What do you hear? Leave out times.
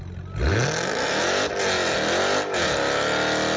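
Dodge Challenger SRT Hellcat's supercharged 6.2-litre V8 revved in several quick blips that die away.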